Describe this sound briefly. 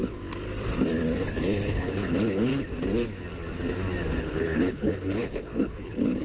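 Dirt bike engine recorded close up from on board, its pitch rising and falling continually as the rider opens and closes the throttle along the trail.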